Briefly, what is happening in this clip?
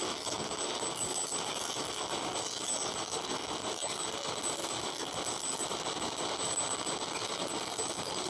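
Electric welding arc crackling and spitting steadily while the final bead is run along a steel plate joint with a backing strip.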